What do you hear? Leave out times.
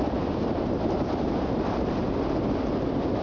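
Steady road and wind noise from a car on the move, an even hiss with no distinct engine note or other events.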